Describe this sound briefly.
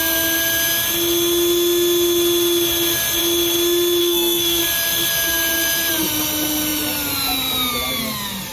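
Daiwa Tanacom 1000 electric fishing reel's motor whining as it winds in line under the heavy load of towing a person on a scooter.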